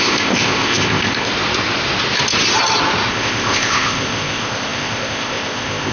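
Shop towel rustling as it wipes the oil dipstick of a diesel engine, with a few light ticks from the dipstick, over a faint steady hiss.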